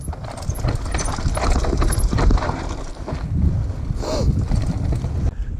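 Mountain bike rolling fast down a rocky dirt trail, its tyres crunching over stones and roots and the bike rattling and knocking over the bumps.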